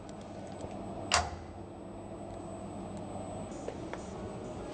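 Steady low hum with one sharp knock about one and a half seconds in.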